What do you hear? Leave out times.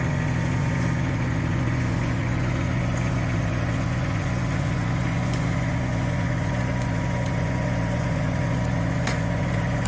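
A vehicle engine runs steadily under load while a strap pulls on a barn's old board wall.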